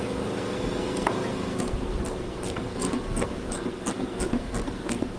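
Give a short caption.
Steady machine hum holding several pitches, under light clicks and metal taps as the flap bellcrank linkage of a Beechcraft Bonanza is worked by hand.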